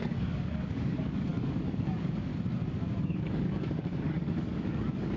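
Steady low rumble of vehicles on the move: engine and road noise.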